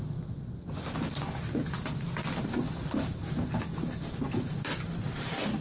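Foam packing peanuts, tissue paper and small cardboard packets being rummaged through by hand in a cardboard box: rustling and crinkling with many small clicks, starting about a second in, with two sharper, louder crackles near the end.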